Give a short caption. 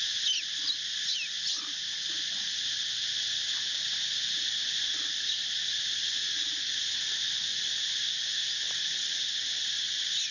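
Steady, high-pitched insect chorus droning without a break.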